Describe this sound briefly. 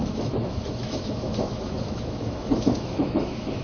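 Cabin noise inside an N700A Shinkansen train under way: a steady low rumble from the wheels and running gear, with a faint constant hum.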